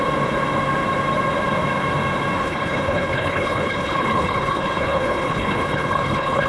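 Large LCD polarizer laminating machine running: a steady whine with several overtones over a noisy hum.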